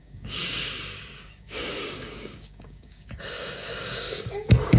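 A man breathing hard through his mouth, three long breaths of about a second each, to cope with the burn of a super-hot chili chip in his throat. A quick run of sharp knocks follows near the end.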